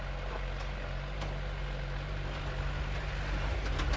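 Small box truck's engine running steadily as the truck drives slowly.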